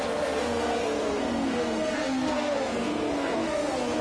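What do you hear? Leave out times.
Engines of several open-wheel race cars running at speed on a wet street circuit, their pitches repeatedly climbing and dropping and overlapping as cars accelerate, shift and pass.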